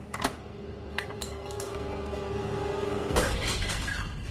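Hard plastic toy pieces clinking and knocking as they are handled in a plastic box, with a louder clatter about three and a half seconds in. A steady tone runs under the clinks until that clatter.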